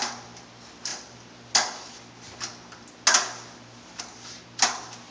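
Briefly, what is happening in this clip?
Metal crutches clacking as a person swings along on them.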